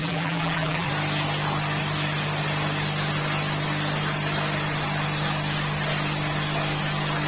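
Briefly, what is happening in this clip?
Steady electric hum of running aquarium equipment (filter and air pump), a few low even tones with a light hiss over them, unchanging throughout.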